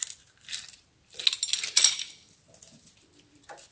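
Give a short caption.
Steel hand tools clinking against motorcycle valve gear.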